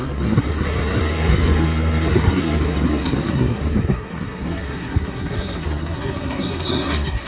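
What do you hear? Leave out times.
Automated side-loader garbage truck running steadily as it pulls up to the curb.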